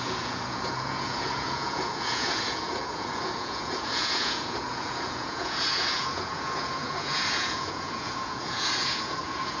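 Great Western 6400-class pannier tank locomotive 6430 pulling away with its auto coach: slow steam exhaust beats over a steady hiss of steam. The first beat comes about one and a half seconds in, then they repeat roughly every one and a half seconds, quickening a little as the engine gets going.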